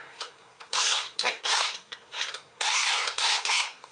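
Cordless drill run in several short trigger bursts, the motor whine rising and falling in pitch as its chuck is closed on a part.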